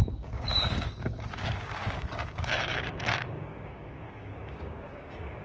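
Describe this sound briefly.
A cat crunching dry kibble close by.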